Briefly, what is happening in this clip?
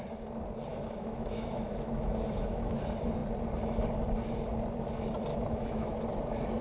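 Wind rushing over a handlebar-mounted camera's microphone on a moving road bike, over a steady hum of tyres rolling on asphalt.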